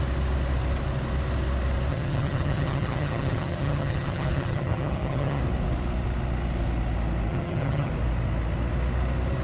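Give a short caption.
Heavy farm machine's engine running steadily at a constant speed, with a strong low rumble.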